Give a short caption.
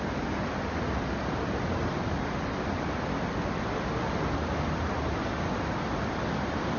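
River water rushing steadily over low weirs in a stone-walled channel, with white water churning at each step.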